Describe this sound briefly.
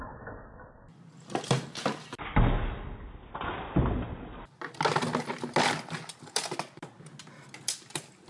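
Sparring with steel swords and a wooden round shield.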